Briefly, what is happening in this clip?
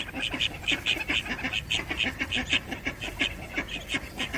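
Muscovy and Indian runner ducks calling.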